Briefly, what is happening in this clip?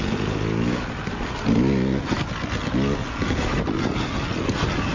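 Sur-Ron Ultra Bee electric dirt bike ridden hard over a rough, rocky trail, heard from on board: a motor whine that rises and falls in pitch with the throttle, over the rush of wind and tyres on dirt and stones, with scattered knocks from the rough ground.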